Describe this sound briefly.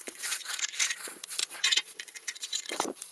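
Screwdriver turning out the screws of the feet on a vintage BWD signal generator's metal case: faint, irregular small metallic clicks and scrapes, with a couple of soft knocks.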